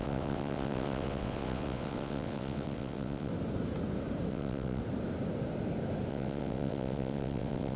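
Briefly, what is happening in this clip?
Ocean surf breaking on a sandy beach.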